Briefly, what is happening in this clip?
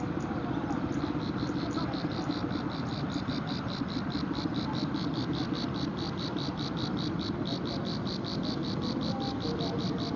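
Plain prinia (ciblek sawah) singing: long runs of fast, evenly repeated high, insect-like notes, in four bouts broken by short pauses.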